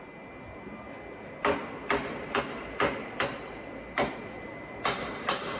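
A hand hammer strikes steel at the truck's anti-roll bar mounting during an anti-roll bar bush change. There are about nine sharp blows, each with a short metallic ring, starting nearly two seconds in and coming in quick, uneven succession.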